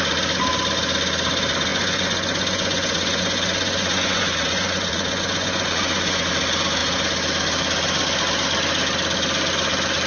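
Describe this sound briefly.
CR708 common rail injector test bench running a test on a Bosch injector, with rail pressure held at about 1600 bar.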